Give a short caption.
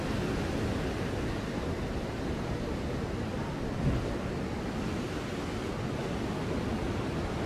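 Ocean surf breaking against granite ledges and surging into a narrow rock chasm: a steady wash of breaking water.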